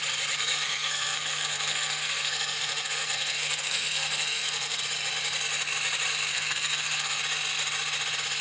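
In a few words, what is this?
servo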